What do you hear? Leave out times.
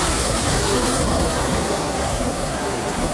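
Surf breaking on a beach, a steady wash of waves.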